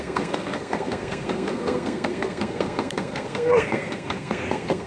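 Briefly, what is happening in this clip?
Pedal boat being pedalled: a continuous rattle of the pedal drive and paddle wheel, with many small clicks, as the paddles churn the water.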